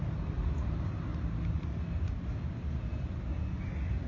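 Steady rumble of street traffic, with a few faint clicks.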